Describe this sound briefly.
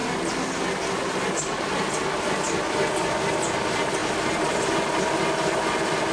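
Wahoo KICKR ROLLR smart trainer at a sprint, with the bike's rear tyre spinning on its rollers and the drivetrain running in a steady, loud whir.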